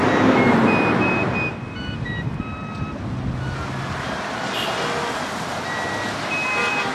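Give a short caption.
Car horns from passing traffic honking again and again, short toots and longer blasts at several different pitches, over the rush of cars going by; drivers honking in answer to roadside "HONK" signs.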